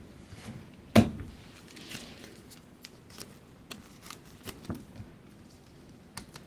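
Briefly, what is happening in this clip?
Trading card pack wrappers being torn open and crinkled, with cards rustling and sliding against each other as they are handled, in short irregular bursts.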